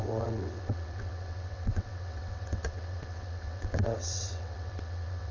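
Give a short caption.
Computer keyboard keystrokes.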